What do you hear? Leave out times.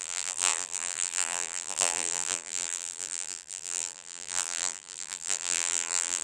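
Clear plastic packaging crinkling and rustling continuously as hands squeeze and work a bag of small diamond painting drill packets open.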